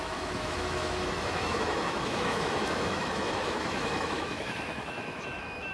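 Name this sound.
train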